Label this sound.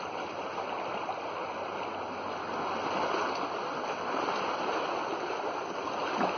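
water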